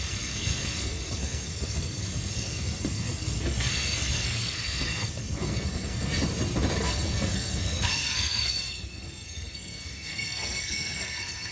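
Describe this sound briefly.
Freight cars rolling past close by.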